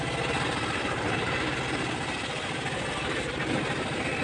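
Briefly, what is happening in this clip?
Stationary engine running steadily, driving a homemade circular saw bench.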